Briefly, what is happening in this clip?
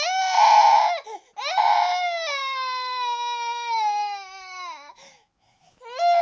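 Baby crying.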